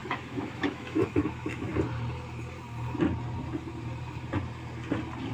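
JCB 3DX backhoe loader's diesel engine running steadily under working load, while the backhoe bucket scrapes and knocks against rocks in wet mud, giving many short irregular clanks.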